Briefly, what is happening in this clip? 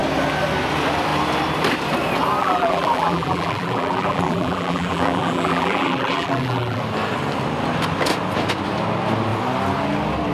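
Engines of several racing banger vans and small cars running together, their revs rising and falling as they pass.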